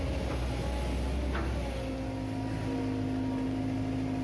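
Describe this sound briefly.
Hitachi Zaxis 130 amphibious excavator's diesel engine running steadily as the machine digs, its note shifting in pitch several times as the load changes.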